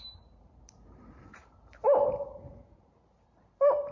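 A small dog, a long-haired dachshund, barking twice: one loud bark about two seconds in and a shorter one near the end. A faint, short high beep sounds at the very start.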